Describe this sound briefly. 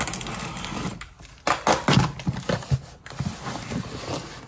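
Cardboard shipping box being slit open with a box cutter and its flaps pulled back, giving scraping and rustling of the cardboard and an irregular series of sharp knocks as the box is handled.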